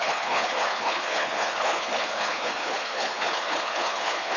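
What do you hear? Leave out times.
Lionel LionChief Plus O gauge Mikado steam locomotive pulling freight cars around the track, with the steady rolling noise of the model train's wheels on the rails.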